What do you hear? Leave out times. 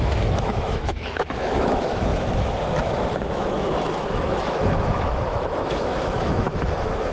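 Skateboard wheels rolling on smooth concrete, a continuous gritty rumble, with a few sharp clacks from the board along the way.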